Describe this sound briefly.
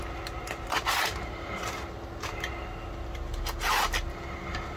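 Snap-off utility knife cutting through the packing tape of a small cardboard parcel: short scraping slices and handling of the cardboard, with a few sharper scrapes.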